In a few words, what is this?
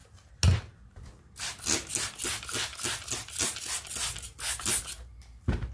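spray bottle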